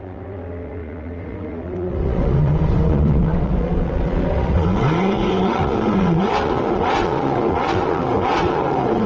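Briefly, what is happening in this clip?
F10 BMW M5's twin-turbo V8 accelerating hard from the pit lane, its pitch climbing and dropping back at each upshift. Later, performance cars pass at speed, engine notes rising and falling as they go by, with several sharp cracks.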